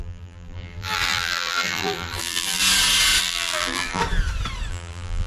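A power tool runs in two bursts of about a second each, back to back, then winds down with a falling pitch. A few light knocks come before it.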